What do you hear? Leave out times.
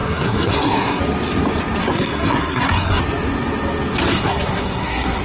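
A CNG-powered Mack LEU garbage truck idling, with plastic wheeled carts knocking and rattling as they are rolled over concrete and tipped into the carry can.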